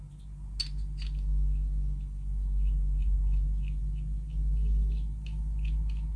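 Small metal pipe parts clicking together in the fingers: two sharp clinks about half a second in, then a run of faint ticks as the parts are turned, over a steady low hum.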